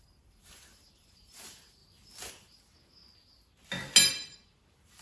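Scissors snipping through clear plastic film several times, then a sharp metallic clink about four seconds in as the metal scissors are set down, followed by a crinkling rustle of the plastic film.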